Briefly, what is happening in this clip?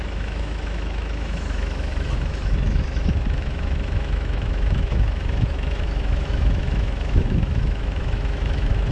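Nissan Cabstar truck's diesel engine idling steadily while the boom lift's hydraulic outrigger leg is lowered.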